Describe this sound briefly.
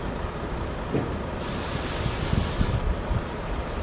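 Heavy low-loader truck rumbling.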